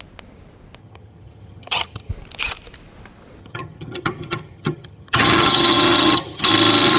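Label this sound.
power tool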